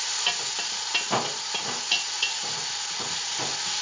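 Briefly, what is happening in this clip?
Chopped onions sizzling steadily as they fry in a pot, with a wooden spatula scraping and knocking against the pan now and then as they are stirred.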